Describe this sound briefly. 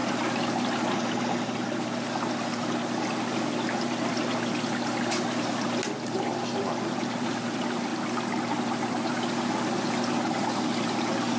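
Steady machine hum with a hiss underneath, and a knife knocking on a plastic cutting board.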